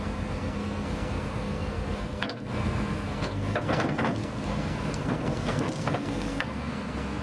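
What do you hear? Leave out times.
Crawler excavator's engine running steadily while its steel tracks clank and knock as it moves over gravel and onto a trailer's steel ramps.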